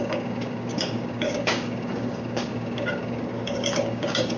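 Milling machine spindle running with a large twist drill chucked, giving a steady low hum, with about seven scattered sharp metallic clinks.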